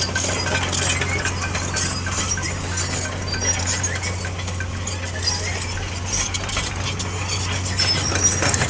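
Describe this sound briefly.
Tata tipper truck's diesel engine running at a low, steady hum as the truck moves slowly over dirt and stones.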